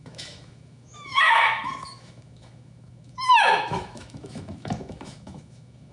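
A puppy barking twice, about two seconds apart, each bark a short high yelp that falls in pitch. A couple of light knocks follow.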